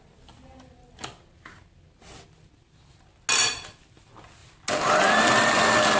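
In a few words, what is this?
hand mixer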